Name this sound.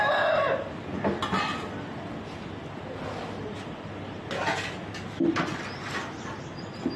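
rooster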